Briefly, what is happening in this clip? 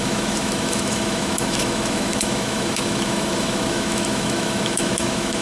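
Small, sharp metallic clicks, about seven at irregular intervals, as a wire-type spark plug gap tool is worked against the ground electrode of a copper spark plug to set the gap. A steady faint hum runs underneath.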